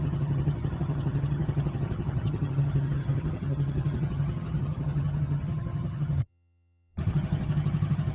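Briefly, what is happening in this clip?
Honda Super Cub 50 (AA04) single-cylinder four-stroke engine idling steadily, with a fast, even low chug.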